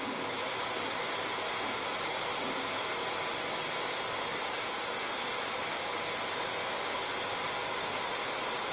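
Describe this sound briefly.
Steady loud hiss of a chilled compressed-air blow nozzle cooling the cut. Under it run the CNC spindle turning at 3000 rpm and an indexable carbide insert engraving S45C steel, with a few steady tones in the hiss.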